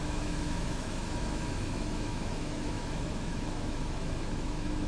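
Steady mechanical hum and hiss with faint steady tones, like machinery or ventilation.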